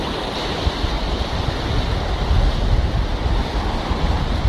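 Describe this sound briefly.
Steady rushing of a flood-swollen river pouring through a weir.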